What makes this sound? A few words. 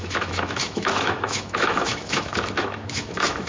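knife cutting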